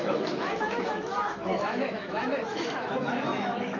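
Indistinct chatter of several people talking at once, with no single voice standing out.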